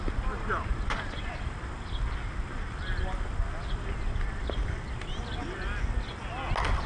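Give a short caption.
Softball bat hitting a pitched ball.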